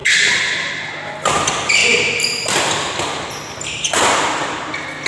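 Badminton rally in a reverberant hall: about five sharp racket smacks on the shuttlecock, each ringing on in the room, with shoes squeaking briefly on the court floor.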